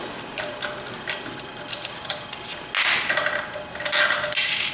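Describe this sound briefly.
Irregular small metallic clicks and taps from a wing nut, washer and bolt being handled and fitted on the aluminium bracket and grid of a TV aerial, some taps with a brief metallic ring.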